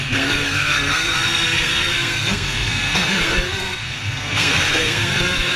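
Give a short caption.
Supermini motocross bike engine revving up and falling off again and again as the rider accelerates and shifts through the gears at race pace, heard from the rider's helmet.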